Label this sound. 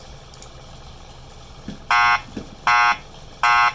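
fire alarm speaker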